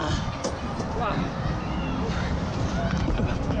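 Short shouts and voices with a steady low wind rumble on the microphone, and a single thump a little over three seconds in.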